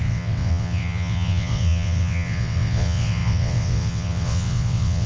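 Outdoor ambience: a steady low rumble with short, high calls that fall in pitch, repeating every second or so, and a few thin high whistles about halfway through.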